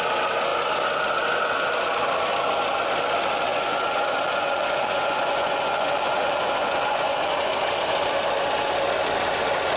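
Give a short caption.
Four-cylinder engine of a 1979 Plymouth Arrow pickup idling steadily, heard close up under the open hood.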